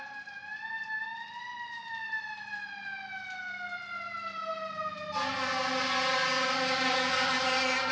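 Fire engine's Federal Q2B mechanical siren winding up briefly, then slowly coasting down in pitch. About five and a half seconds in, a loud air horn blast comes in over it and is held for about three seconds, the whole growing louder as the pumper approaches.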